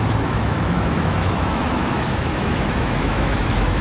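Steady road traffic noise: cars and buses driving past along the bridge roadway, a continuous low rumble of engines and tyres.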